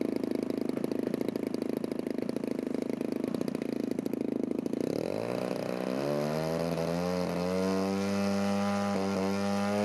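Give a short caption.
Large radio-control aerobatic model airplane's engine idling on the ground.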